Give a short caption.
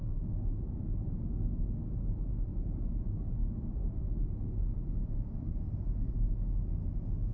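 Steady low road and engine rumble of a car cruising at highway speed, heard from inside the cabin. A few brief clicks break through.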